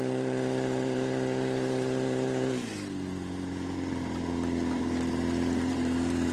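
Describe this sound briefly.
Portable fire pump's engine running at high revs, pushing water through two attack hose lines.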